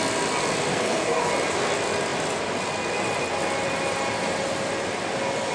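Steady ambience of an indoor velodrome: an even rushing noise with a few faint, steady hum tones running through it.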